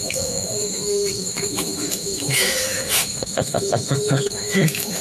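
Crickets chirping steadily with a high, even trill. In the last two seconds a few louder short sounds break in over them.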